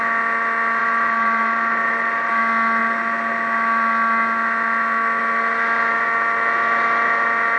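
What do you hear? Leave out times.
Model aircraft's motor and propeller running steadily, heard from the onboard camera as a continuous whine with slight shifts in pitch here and there.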